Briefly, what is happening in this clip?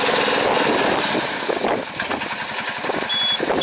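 A small riding farm machine fitted with a homemade fertilizer applicator runs its engine steadily while it turns and backs up. Its reversing alarm beeps rapidly in three bouts.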